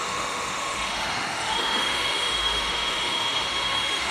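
Corded electric heat gun running, blowing a steady stream of hot air over window tint film on a windshield to shrink it. A steady high whine joins about one and a half seconds in.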